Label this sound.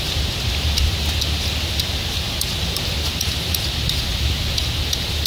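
crackling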